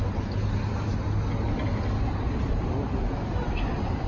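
Steady low rumble of outdoor city background, typical of distant road traffic, with faint voices of people nearby.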